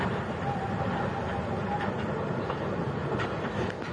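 Heavy diesel tipper trucks' engines running at a river crossing: a steady, loud, heavy rumble, with a few faint clicks over it.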